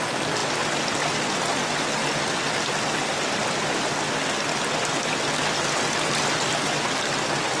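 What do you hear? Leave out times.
Mountain stream rushing over boulders.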